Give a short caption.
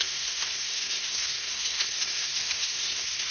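Sliced vegetables sizzling in canola oil in a nonstick frying pan over high flame, a steady hiss, with occasional clicks and scrapes as a spatula stirs them.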